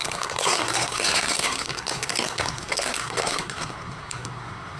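Bag of Flamin' Hot Cheetos being pulled open and handled, its plastic crinkling loudly for about the first three and a half seconds, then only a few faint rustles.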